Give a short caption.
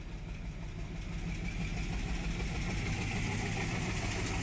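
WDM3A diesel-electric locomotive's ALCO 16-cylinder engine chugging, growing louder as it approaches and passes.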